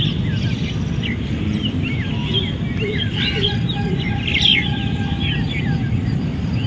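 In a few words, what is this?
birds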